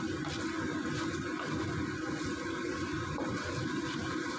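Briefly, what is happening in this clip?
Coconut milk boiling hard in a pan as it is cooked down for latik, a steady bubbling, stirred with a wooden spatula that gives a few light knocks.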